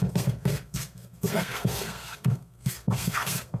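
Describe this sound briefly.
Metal spoon stirring and scraping a thick flour-and-egg batter in a bowl, with quick, irregular knocks of the spoon against the bowl's sides.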